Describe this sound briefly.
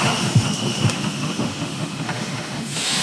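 Hookah diver climbing aboard a wooden boat.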